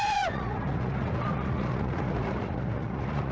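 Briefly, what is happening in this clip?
Steel roller coaster train running flat out, with a loud steady rumble of wheels on track and rushing wind on the onboard camera.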